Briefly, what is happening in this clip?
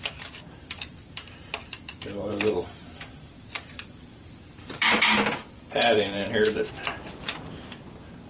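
Hand tools clinking, scraping and knocking against a cast aluminium electric-motor end bell while a stuck oil fill cap is pried and twisted.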